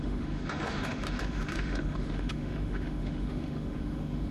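Chewing and small mouth clicks from people eating burgers, mostly in the first two seconds, over a steady low hum in the car cabin.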